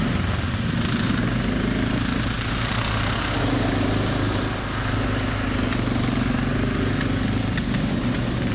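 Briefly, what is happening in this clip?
Suzuki KingQuad 700 ATV's single-cylinder engine running under way, its note rising and falling as the throttle opens and eases off.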